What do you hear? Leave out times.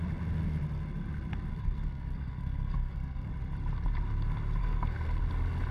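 Honda Dax 70cc's small single-cylinder four-stroke engine running under way, heard on board the moving bike. Its pitch rises and falls several times as the throttle opens and closes.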